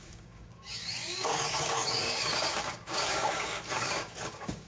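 Two mini RC crawlers, an Axial SCX24 and a Traxxas TRX4m, pushing against each other on concrete. Their small electric motors whine, rising and falling in pitch, and their tyres scrabble, with sharp plastic knocks as the trucks collide, starting about a second in. It stops just before the end.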